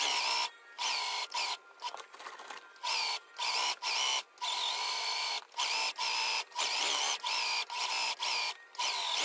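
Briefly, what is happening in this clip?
Sewing machine stitching coiled cotton clothesline rope: the motor whines and runs in short bursts, stopping briefly many times as the rope is fed through.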